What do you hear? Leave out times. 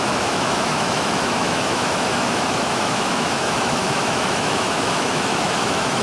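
Big whitewater rapid pouring down a steep granite slide: a loud, steady rush of water.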